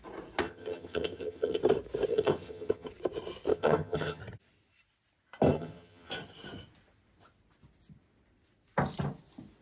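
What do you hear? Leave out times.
A screwdriver working the screws of a Csepel 125 engine's aluminium side cover: metal clicks, scraping and clinking of tool on screw and casing.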